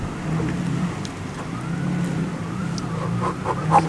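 A distant siren wailing, slowly rising and falling in pitch, over a steady low hum. A few short clicks come near the end.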